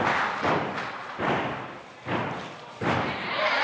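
A gymnast's feet landing on a wooden balance beam, several dull thuds spaced less than a second apart, the loudest about one and a half seconds in.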